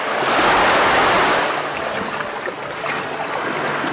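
Sea surf washing in over shallow water, one wave swelling loudest from about half a second to two seconds in, then a steadier wash.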